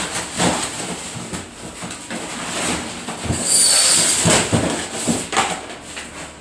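Packaging being handled: rustling and crinkling of wrapping paper or foam and cardboard, with scattered knocks. A dense crinkling stretch a little past halfway ends in a sharp knock, the loudest sound.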